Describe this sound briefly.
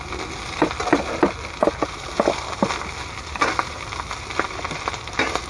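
Rice frying in a wok over a gas camp stove.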